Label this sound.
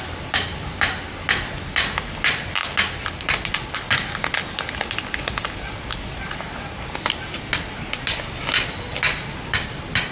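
knocks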